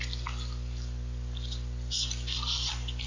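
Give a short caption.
Close, wet chewing and mouth sounds of someone eating jeungpyeon, soft steamed rice cakes: irregular clusters of small smacks and clicks with pauses between them, over a steady low hum.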